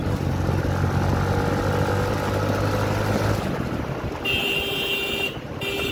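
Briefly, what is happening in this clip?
Motor scooter engine running under way, its pitch rising and falling as the rider speeds up and eases off.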